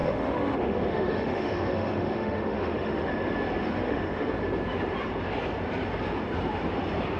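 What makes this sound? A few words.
freight train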